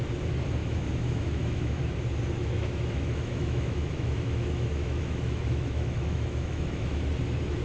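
Combine harvester running steadily while harvesting corn, heard from inside the cab as a loud, even, low drone with a faint steady hum above it.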